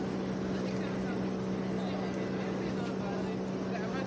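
A steady low mechanical hum holding one pitch, with faint voices of people talking over it.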